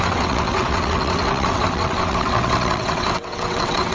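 Diesel engine of a heavy three-axle dump truck running steadily at idle while its tipper body is lowered, with a brief drop in the sound about three and a half seconds in.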